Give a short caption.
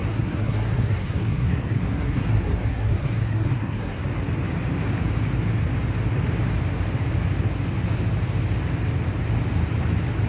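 Boat engine running steadily under the rush of the churning propeller wake behind the stern.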